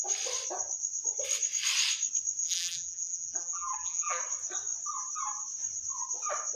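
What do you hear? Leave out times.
Chickens clucking in many short calls, over a steady high-pitched chirr of crickets. A few brief sharp scratchy noises come between the calls.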